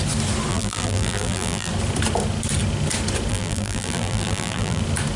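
Handmade cards being flipped through in a storage box: scattered light clicks and taps of cardstock against cardstock, a sharper one about a second in, over a low steady room hum.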